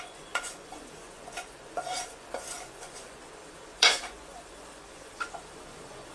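Fried chicken pieces scraped with a wooden spatula out of one frying pan into another of boiling sauce: a run of knocks and scrapes of spatula and pan, the sharpest about three and a half seconds in, over a steady low sizzle of the sauce.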